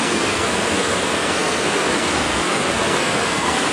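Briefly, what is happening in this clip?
Mountain stream rushing over rocks.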